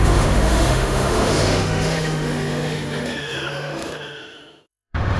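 Car engine revving, its pitch rising and falling, then fading away and stopping about four and a half seconds in.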